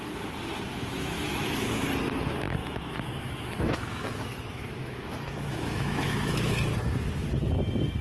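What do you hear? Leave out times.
Street noise with a small motor vehicle, such as a scooter or motorbike, passing close.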